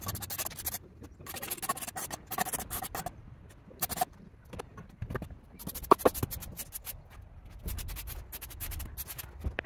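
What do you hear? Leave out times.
Repeated scraping strokes of a hand tool working over the ground during garden cleanup.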